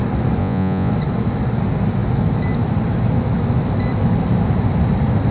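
A clamp-on amp meter beeps briefly twice, about a second and a half apart, over a steady low rumble, and a sharp click near the end as the clamp jaws close around a wire.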